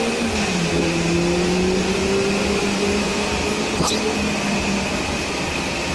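A steady, loud machine drone: an even rushing noise with a low hum that steps down slightly in pitch about half a second in, and a single sharp click about three and a half seconds in.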